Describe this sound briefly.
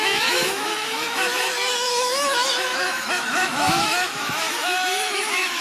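Several nitro RC buggies racing, their small two-stroke glow-fuel engines buzzing and overlapping, each rising and falling in pitch as the cars accelerate and brake through the track.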